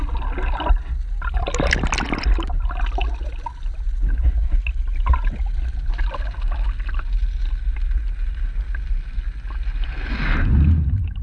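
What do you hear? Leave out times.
Water heard through an underwater camera below the surface: a steady low rumble with gurgling and bubbling.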